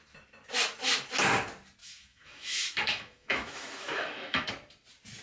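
A string of knocks and clatters from flat-pack cabinet panels and a cordless driver being handled on a table, the loudest a sharp knock about a second in.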